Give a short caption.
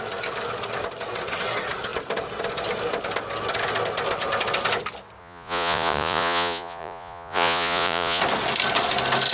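An electric winch motor whirring steadily as it drags a seized-up old Ford Cortina out of the undergrowth toward a trailer, with branches and brambles crunching under the car.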